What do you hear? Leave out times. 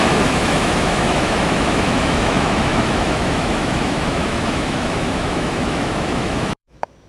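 Ocean surf breaking on a rocky shore.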